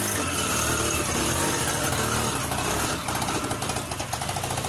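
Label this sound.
auto-rickshaw engine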